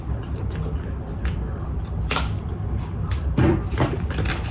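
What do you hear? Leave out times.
Plastic squeeze bottle of yellow mustard squelching as it is squeezed onto a hot dog.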